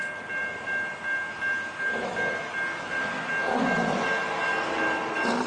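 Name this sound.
crossing bell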